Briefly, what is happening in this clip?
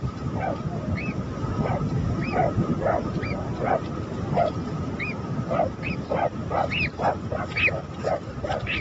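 Nightjars calling at a ground nest on the sand.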